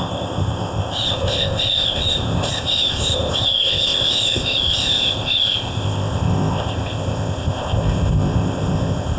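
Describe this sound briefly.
A songbird calling outdoors.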